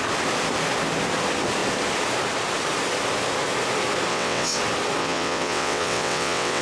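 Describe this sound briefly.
Crawler excavator's diesel engine running at a distance under a steady hiss of wind on the microphone, with a few louder knocks as it digs and loads earth into a dump truck.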